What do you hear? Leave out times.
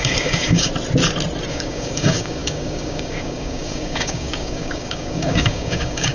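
A screwdriver unscrewing small screws from a steam iron's metal base: irregular sharp clicks and light scraping of metal on metal.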